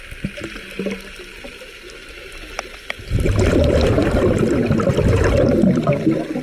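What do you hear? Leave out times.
Underwater sound of a scuba diver's breathing.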